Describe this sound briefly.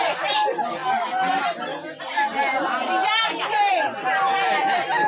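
Bamboo flute playing a string of short held notes around one pitch, some sliding slightly, with several people chatting loudly over it.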